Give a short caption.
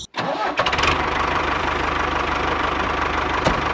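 Steady engine-like machine running, broken by several abrupt cuts.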